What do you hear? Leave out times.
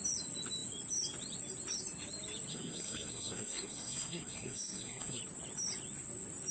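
Insects droning on one steady high note, with a run of short, thin, falling cheeps from nestling birds in the nest.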